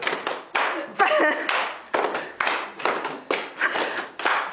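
Hands clapping in a rhythm, about two to three claps a second, each ringing briefly in a hard-floored room; a voice calls out briefly about a second in.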